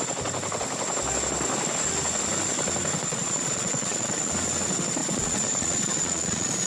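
Boeing CH-47 Chinook tandem-rotor helicopter hovering low and touching down: a fast rotor beat over a steady high whine that drops slightly near the end.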